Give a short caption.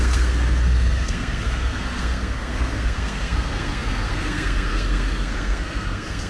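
Street traffic.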